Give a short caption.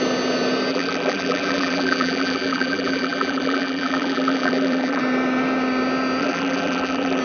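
Electric suction fan and turning brushes of a 1/16 scale RC Iveco vacuum road sweeper, a steady whine.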